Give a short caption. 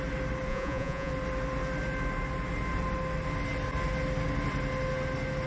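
Tofu cat litter production line machinery running: a loud, steady mechanical din with a constant motor whine over a low rumble.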